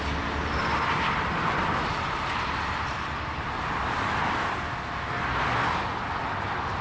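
Motorway traffic of cars and lorries: a steady rush of tyre and engine noise that swells and fades several times as individual vehicles pass close by.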